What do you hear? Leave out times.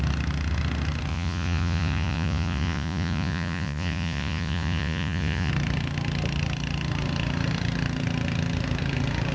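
Farm tractor engine running steadily, a low even drone that holds the same pitch throughout.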